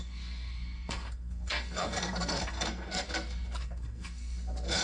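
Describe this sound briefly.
Thin sheet steel being worked in a bench vise: irregular scraping and rattling of the flexing panel and sharp metallic knocks from the vise and its handle as the piece is unclamped, repositioned and clamped again.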